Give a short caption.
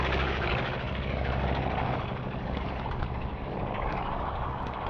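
B-25J Mitchell bomber's two Wright R-2600 radial engines and propellers on a low fly-by pass.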